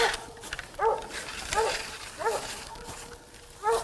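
Squirrel dog barking treed: single barks in a steady chop, about one every three-quarters of a second, five in all, with a longer gap before the last. The dog is bayed at the tree where a squirrel sits.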